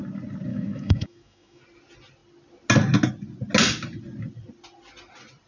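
A low steady hum that stops abruptly with a click about half a second in. Then, about two and a half and three and a half seconds in, two sharp knocks of a glass jar and a mesh strainer being set down on the kitchen counter, the second the louder.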